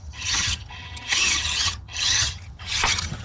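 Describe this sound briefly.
Orlandoo 1/32 Toyota Tundra micro RC crawler's small brushed motor and gears whining in short bursts, rising and falling in pitch with the throttle, with clicks and scrapes from the tyres working over gravel and wood.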